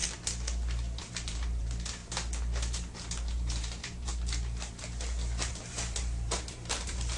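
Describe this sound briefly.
Clear plastic packaging crinkling and rustling as it is handled and pulled open.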